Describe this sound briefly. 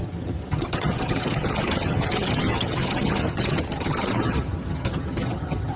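A cockroach fluttering and buzzing its wings against a tile floor: a rapid, dry, crackling rattle.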